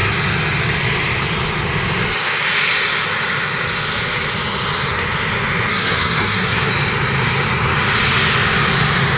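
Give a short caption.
Boeing 737's twin turbofan jet engines running as the airliner taxis close by, a steady loud jet noise.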